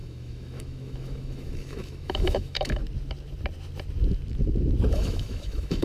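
Knocks and scrapes on a boat, with water splashing, as a flathead catfish is netted and brought aboard in the rain. A low steady hum runs under the first half.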